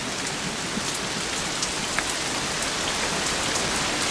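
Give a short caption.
Heavy rain falling steadily and growing slowly louder.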